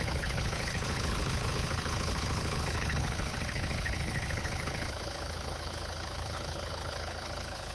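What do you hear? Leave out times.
Hyundai Tucson's CRDi four-cylinder diesel engine idling steadily with the bonnet open.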